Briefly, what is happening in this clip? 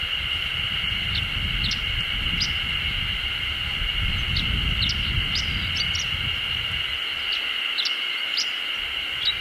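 Chestnut-eared bunting singing: short, sharp high chirps scattered through, some in quick little clusters. They sit over a steady high-pitched drone.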